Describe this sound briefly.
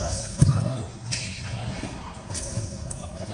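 Basketballs bouncing on a hardwood gym floor during a pickup game, with repeated sharp knocks, mixed with players' indistinct voices in a large gym.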